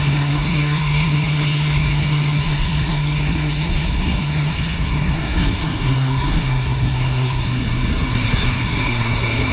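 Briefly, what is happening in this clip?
Racing kart engine heard from on board, running hard through a race, its pitch rising and falling as the kart accelerates and slows for corners.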